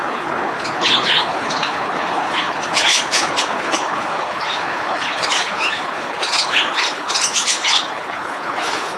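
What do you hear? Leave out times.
Small birds chirping in short, scattered clusters of high chirps over steady background noise.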